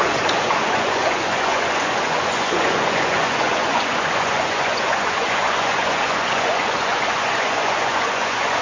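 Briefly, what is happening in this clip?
Creek water flowing over rocks: a soft, steady rushing and babbling.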